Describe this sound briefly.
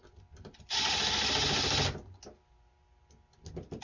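Cordless power driver run in repeated trigger bursts, driving screws into a two-barrel carburetor during reassembly.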